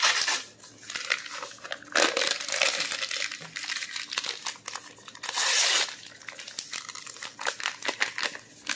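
Paper pouches of instant pudding mix being torn open and crinkled in the hands, in several loud bursts of rustling and crackling.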